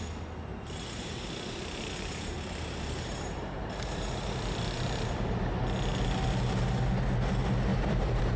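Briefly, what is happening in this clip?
Class 60 diesel locomotive's Mirrlees eight-cylinder engine growing steadily louder as it approaches hauling a loaded freight train.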